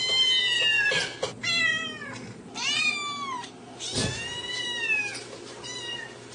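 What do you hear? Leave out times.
Domestic cats meowing over and over: a string of about a dozen calls, some short and some long and drawn out, each rising and falling in pitch.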